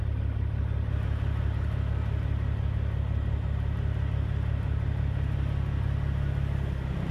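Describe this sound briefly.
Semi truck's diesel engine heard from inside the cab, running with a steady deep drone while the truck creeps along at low speed.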